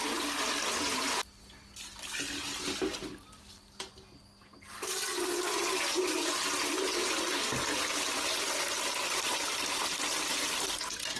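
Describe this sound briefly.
Water running from a tap into a metal bowl and being poured over sticky rice in a woven bamboo basket while it is rinsed, in three long spells with short pauses between.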